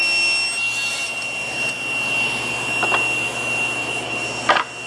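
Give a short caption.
SawStop table saw running with a steady high whine.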